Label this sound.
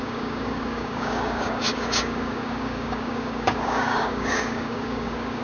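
breathing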